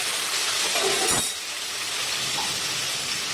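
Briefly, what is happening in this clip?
Ginger and red chilli paste sizzling loudly as it hits hot oil in a kadai with frying potatoes.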